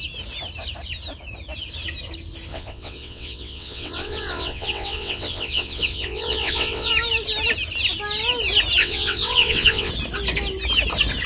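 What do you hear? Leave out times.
A flock of backyard chickens clucking.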